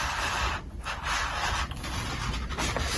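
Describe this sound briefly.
Cricut Mini Press rubbing over kraft paper as it is pushed around under firm pressure to heat a neck-tag transfer onto a shirt: a faint papery rubbing in repeated strokes.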